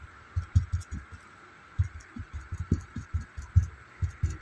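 Paintbrush tapped repeatedly against the paper to stipple paint: an uneven run of soft, dull taps, about three or four a second.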